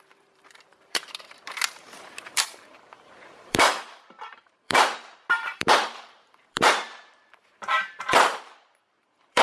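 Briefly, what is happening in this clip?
Handgun fired in quick pairs and short strings, about twenty shots, each a sharp crack with a short echo trailing off.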